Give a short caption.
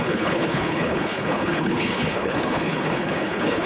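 Union Pacific freight train of aggregate hopper cars rolling past: a loud, steady rumble with the wheels clacking over the rail joints.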